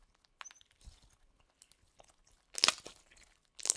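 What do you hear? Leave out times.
Hands squishing, poking and stretching a pumpkin-themed slime mixed with Fimo slices and crunchy toppings, giving irregular crackling, popping and crunching sounds.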